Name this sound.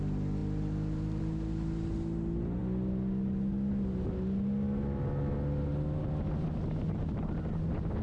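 boat engine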